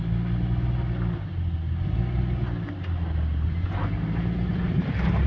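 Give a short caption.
Jeep Cherokee XJ rock crawler's engine running under load and revving up and down as it climbs over boulders.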